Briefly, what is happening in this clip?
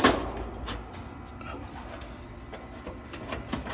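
Sheet-metal access panel of a Carrier AC condenser being fitted back into place by hand: a few scattered metal clacks and knocks.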